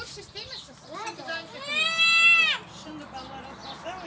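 Scattered chatter of voices, with a loud, very high-pitched drawn-out squeal from one voice about two seconds in, lasting about a second, rising at the start and falling away at the end.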